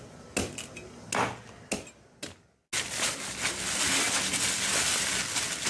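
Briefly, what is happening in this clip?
A large knife chopping the spiky rind off a young jackfruit.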